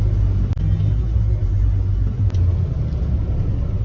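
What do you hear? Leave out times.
Steady low engine and road rumble inside a moving vehicle's cabin.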